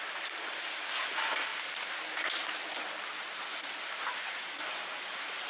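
Small glass bottles clicking and clinking against each other as they are sorted in a foam-lined case: scattered light ticks, the loudest a little under one and a half seconds in and again just under two and a half seconds in, over a faint steady hiss.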